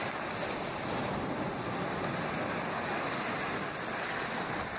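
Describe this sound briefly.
Ocean surf washing in over basalt rocks and pebbles at the shoreline and drawing back: a continuous rush of water that swells and eases with each wave.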